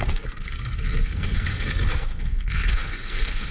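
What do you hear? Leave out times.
Skis sliding and scraping over snow during a downhill run, with wind buffeting the microphone as a heavy low rumble. The scraping swells and fades with the turns.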